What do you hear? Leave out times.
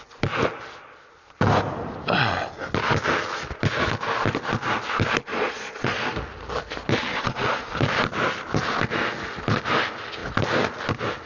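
Basketballs bouncing and thudding on a bare concrete floor, many sharp echoing impacts in a large metal-walled barn.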